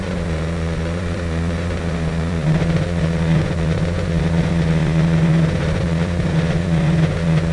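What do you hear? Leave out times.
Nitro two-stroke glow engine of an Align T-Rex 600 RC helicopter running steadily, heard close up from a camera on the frame.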